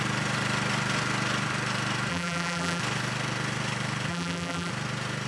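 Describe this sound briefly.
Ride-on lawn mower engine running at a steady, even pitch while mowing grass.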